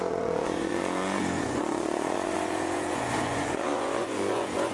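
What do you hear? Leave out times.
Quad bike (ATV) engine running under throttle at riding speed, its pitch sweeping up and down again and again as it revs and eases off.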